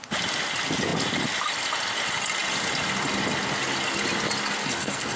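Steady running and trickling water in a hot-spring basin, starting suddenly about half a second in after a faint, quieter stretch.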